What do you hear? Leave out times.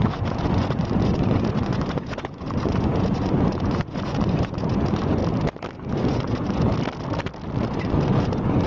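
Wind rushing over the microphone of a camera riding on a moving bicycle: a loud, steady rush with a few brief dips.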